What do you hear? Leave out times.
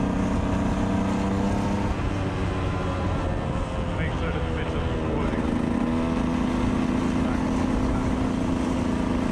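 Dirt bike engine running while riding along a street, its pitch stepping up and down with throttle and speed.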